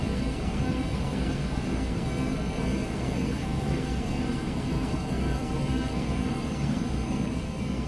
Sound effects > Other mechanisms, engines, machines
Hydraulics Moving
Recorded the sound of an adjustable desk that I bought recently using my laptop. Lasts 9.5 seconds before finishing with a thud.